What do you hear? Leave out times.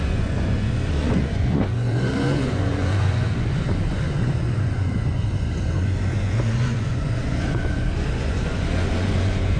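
Police patrol motorcycles riding through streets.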